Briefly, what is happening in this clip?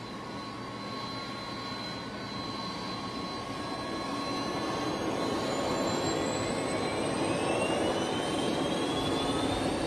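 Jet airliner engines spooling up at engine start.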